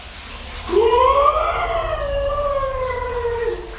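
A man's voice holding one long drawn-out note for nearly three seconds, rising at first and then sliding slowly down in pitch.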